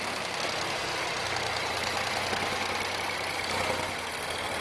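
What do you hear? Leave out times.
Engine of an old vehicle running.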